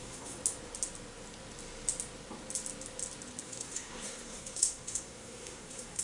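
Small hard fruit candies clicking lightly against each other as they are picked through in a palm: faint, irregular little ticks.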